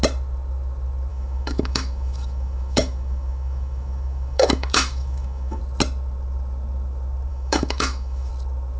Sound effects > Objects / House appliances
A plastic cookie jar opening and closing.